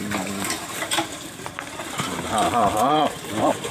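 A person's voice, briefly, a little past halfway, over faint scattered clicks and knocks.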